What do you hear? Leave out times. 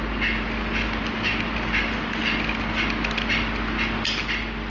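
Scissors cutting paper.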